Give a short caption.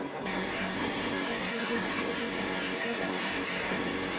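Optimum D180x300 mini lathe running with its spindle turning: a steady motor whine made of several tones.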